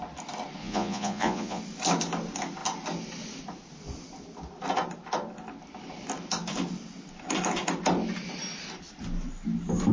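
Steel chain of a chain wrench clinking and rattling against a metal drive sprocket as it is wrapped around and set up, in a run of irregular clicks, with one louder knock near the end.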